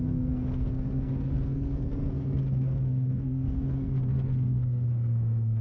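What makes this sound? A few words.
motorcycle engine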